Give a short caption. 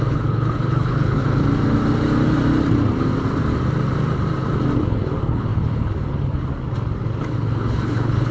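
Yamaha Vixion motorcycle's single-cylinder four-stroke engine running steadily under way, heard from on board the bike.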